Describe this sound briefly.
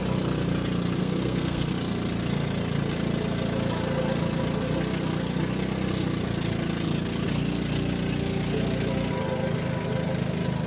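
Small boat engine of a motorized outrigger canoe running steadily at a constant speed, with water hissing along the hull.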